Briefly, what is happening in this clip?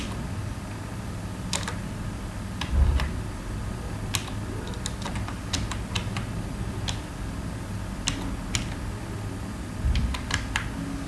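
Computer keyboard typing: irregular bursts of key clicks over a steady low hum.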